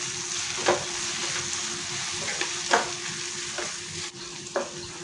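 Onions, tomatoes and freshly added ground spices sizzling in a non-stick kadai while a wooden spatula stirs them, with several sharp scrapes of the spatula against the pan at uneven intervals.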